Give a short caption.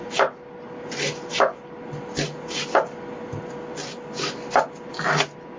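An onion being sliced with a kitchen knife on a wooden cutting board.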